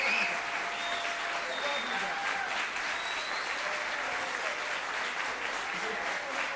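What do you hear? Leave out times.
Audience applauding steadily for a middle school jazz band, with scattered voices calling out and cheering over the clapping.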